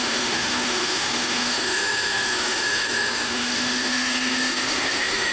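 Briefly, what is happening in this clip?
Bench table saw running and ripping a wooden board along its fence.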